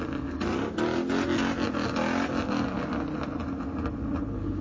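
Car engine revving over and over, its pitch rising and falling every second or so, over a steady low engine rumble.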